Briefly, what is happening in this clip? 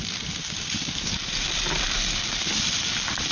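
Steaks sizzling on a grill grate over a wood campfire, with scattered sharp pops.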